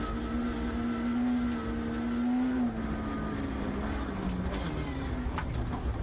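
Peugeot 306 rally car's engine running hard under load, heard from inside the cabin over loud gravel road noise. Revs climb until about two and a half seconds in, then fall as the driver lifts off. Sharp ticks of gravel hitting the car near the end.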